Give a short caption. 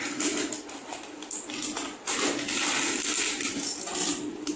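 Scissors snipping open a plastic packet of soya chunks, the packet crinkling and rustling in hand in irregular bursts.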